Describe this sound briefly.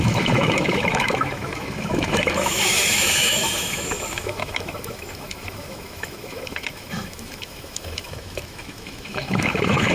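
Scuba diver breathing through a regulator underwater: a short hissing inhale.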